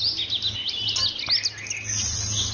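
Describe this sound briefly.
Small birds chirping and singing in quick, repeated rising and falling phrases, over a steady low hum.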